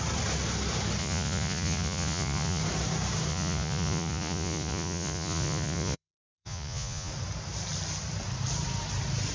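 Steady outdoor background rumble with a hiss above it. It cuts out to silence for about half a second past the middle, then carries on slightly quieter.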